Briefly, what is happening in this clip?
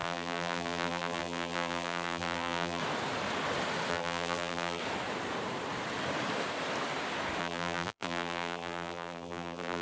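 Small ocean waves breaking on a sandy beach and washing up the shore as foam, a steady rushing surf.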